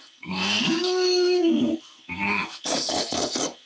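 A man's voice imitating a dog: one long drawn-out call that rises, holds and falls, followed by a few short vocal sounds.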